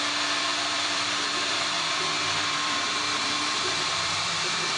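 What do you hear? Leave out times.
Mini CNC router's spindle motor spinning up.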